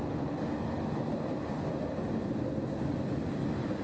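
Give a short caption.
A Nishitetsu 5000 series electric train running along the line, heard from inside the car. There is a steady rumble of wheels on rail.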